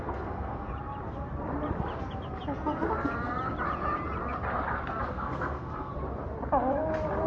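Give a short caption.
Aseel chickens clucking and calling over one another, many short overlapping calls.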